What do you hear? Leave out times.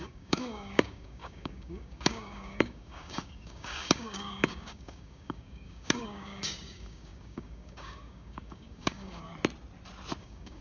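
A tennis ball being rallied against a practice wall.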